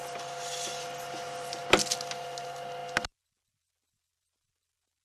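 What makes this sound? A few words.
sewer camera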